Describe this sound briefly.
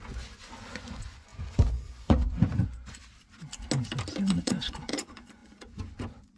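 Irregular clicks, knocks and scrapes of hands and tools working on a faucet mixer and its parts, with low thumps mixed in.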